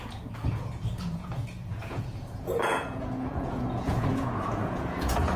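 Kitchen clatter of things being handled and set down: scattered light clicks and knocks, with one sharp, ringing clink about two and a half seconds in. Near the end a low thump and a click come as an electric kettle is handled.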